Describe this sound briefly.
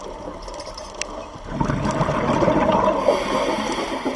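Scuba diver's breathing through a regulator underwater: two long, bubbling rushes of exhaled air, with a thinner hiss of inhalation between them.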